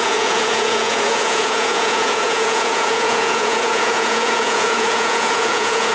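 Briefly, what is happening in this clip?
Siemens R160B subway train standing at a station platform, giving a steady, unchanging hum with a whining tone from its onboard equipment.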